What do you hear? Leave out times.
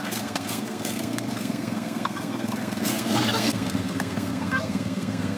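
An engine running steadily in the background, with scattered clicks and cracks as a car tail light lens is pried off its plastic housing with a screwdriver.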